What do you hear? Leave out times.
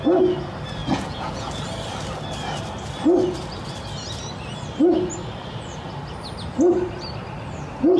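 Great Dane barking.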